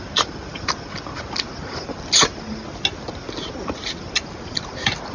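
Close-up mouth sounds of someone chewing a fingerful of rice and fish curry: scattered short, sharp wet smacks and clicks, the loudest about two seconds in.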